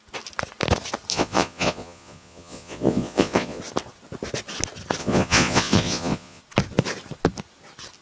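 Handling noise as the recording device is set in place: irregular sharp clicks, knocks and rubbing, with the sharpest knocks just under one and a half seconds in and again about six and a half seconds in.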